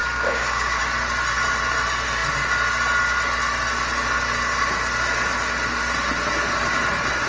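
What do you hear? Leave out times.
Vibratory feeders of a direct fill weighing scale running with a steady hum while roasted peanuts pour from the feed pans into a cardboard case.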